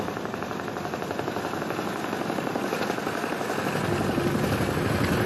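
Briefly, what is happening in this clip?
Large crawler crane's diesel engine running steadily under load during a heavy lift, a dense pulsing rumble.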